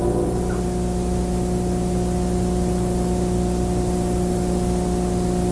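Steady electrical hum with a constant hiss, a few fixed tones over an even noise floor. The last ringing notes of a strummed acoustic guitar fade out in the first moment.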